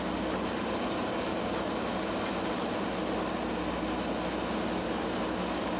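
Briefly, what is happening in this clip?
Diesel engine of a JCB 3DX backhoe loader running steadily while the backhoe arm digs soil, an even, unbroken drone.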